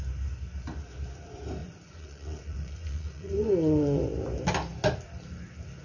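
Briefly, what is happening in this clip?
Glass lid and metal spoon clinking a few times against an aluminium soup pot over a low steady rumble.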